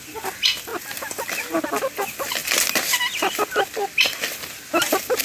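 Hens clucking in short, repeated calls while pecking at a banana leaf, with a few sharp taps and rustles of the leaf in between.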